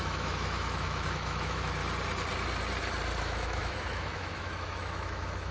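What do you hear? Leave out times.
Farm tractor's diesel engine running steadily under load as it drives a mobile mud-brick machine.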